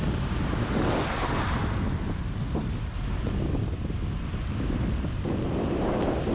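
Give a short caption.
Car driving at low speed, its engine and tyre rumble overlaid by heavy wind buffeting on the microphone.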